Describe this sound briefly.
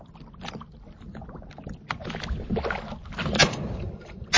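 Small waves slapping irregularly against the hull of a low layout boat on choppy water, with a steady low rumble underneath.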